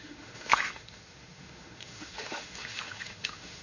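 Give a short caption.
Shallow rice-field water sloshing and trickling.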